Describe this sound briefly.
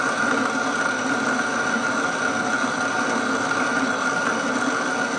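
Wug2 coffee grinder running on its conical burrs at a slow 80 rpm, grinding a 17.5 g espresso dose.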